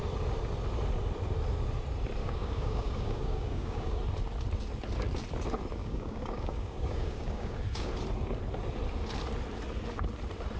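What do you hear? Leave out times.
Wind noise rumbling on the microphone of a mountain bike ridden fast along a trail.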